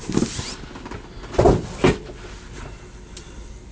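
Shrink-wrapped cardboard trading-card boxes being handled on a table: a brief plastic-like rustle, then two knocks about half a second apart.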